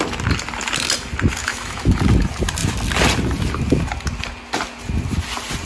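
Newspaper packing being crinkled and pulled open by hand, with irregular rustling and crackling.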